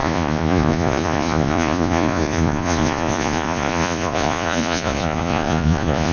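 Footsteps of people walking: a dense, irregular run of knocks over a steady low rumble.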